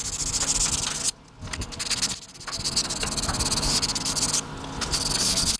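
Hand-sanding the bevel of a knife blade made from an old steel file, using abrasive paper backed by a stick: quick scratchy back-and-forth strokes, with two short pauses about one and a half and two and a half seconds in.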